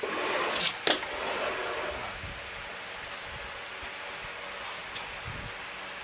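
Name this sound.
handling noise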